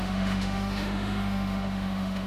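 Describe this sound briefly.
A Nissan Navara 4x4's engine running under load as it climbs a steep dirt track, slowly fading as it moves away.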